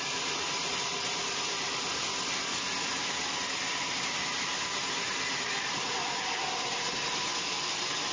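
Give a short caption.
Band sawmill cutting a wet teak log lengthwise into a slab. The blade makes a steady, loud hiss through the wood over the running machine.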